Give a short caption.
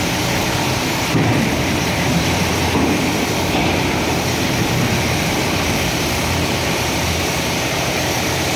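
Komatsu PC350 excavator's diesel engine running steadily under working load. Its revs swell a few times as the arm and bucket are worked.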